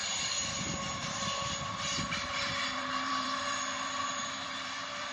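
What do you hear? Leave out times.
Electric locomotive 111Eb-002, a Bombardier TRAXX, hauling a double-deck passenger train past at speed.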